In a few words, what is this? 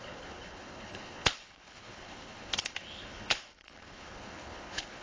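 pellet pistol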